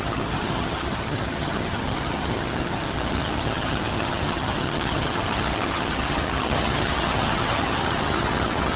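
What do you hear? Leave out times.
Ocean surf: small waves breaking and washing up a sandy beach in a steady rushing hiss, swelling a little now and then.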